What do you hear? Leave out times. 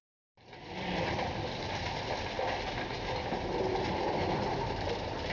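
Long-reach demolition excavator at work on a concrete building: diesel engine running under load, mixed with the crunch and rumble of masonry and rubble breaking and falling.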